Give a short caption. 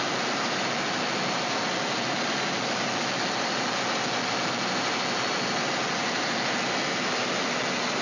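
Caterpillar 3516 V16 diesel engine of a standby generator set running steadily, a loud, even engine noise with a few constant high tones over it.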